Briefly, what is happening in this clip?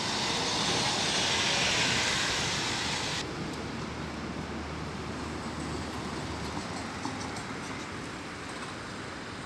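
City buses pulling out of a station exit over steady traffic noise. A bus engine swells as one bus turns out.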